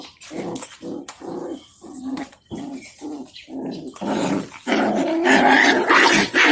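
Aspin puppies play-fighting and growling in short bursts, about three a second, building into a louder, denser tangle of growls and yips in the last few seconds.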